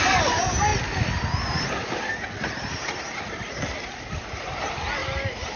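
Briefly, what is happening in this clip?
Several nitro-powered RC truggies racing on a dirt track, their small glow engines buzzing with a pitch that rises and falls as they accelerate and brake.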